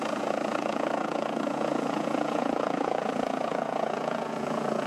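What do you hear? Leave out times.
MBB Bo 105 air-ambulance helicopter taking off and climbing away overhead: its twin turboshaft engines and rotor run at full power, with a steady whine of several held tones over the rotor noise.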